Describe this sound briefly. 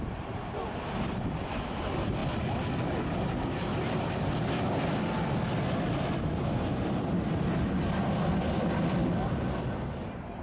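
Boeing 777 twin-jet engines at take-off thrust as the airliner lifts off and climbs out.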